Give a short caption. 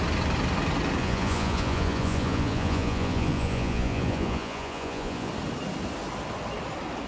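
City street traffic noise.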